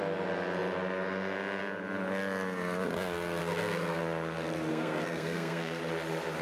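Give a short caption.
Several outlaw racing kart engines running at race speed around the track, several tones rising and falling as the karts accelerate down the straights and lift for the corners.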